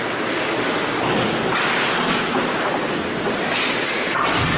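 Ice hockey play in an arena: skate blades scraping the ice under a steady hiss, broken by several sharp clacks of sticks and puck, with a heavier thud about four and a half seconds in.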